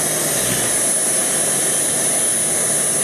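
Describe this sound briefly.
Radio-controlled scale helicopter running up on the ground.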